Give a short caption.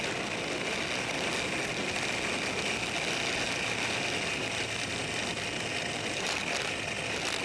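A vehicle's engine running at a steady cruise during a ride, an even drone whose pitch wanders only slightly.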